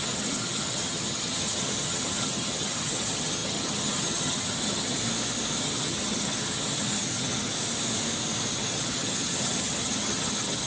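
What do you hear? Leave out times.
Steady, unbroken industrial machinery noise: a loud hissing roar over a low hum, with a few faint steady tones.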